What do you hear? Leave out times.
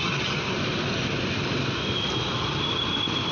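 Street traffic noise: motorcycles and cars running along the road in a steady wash of engine and tyre sound.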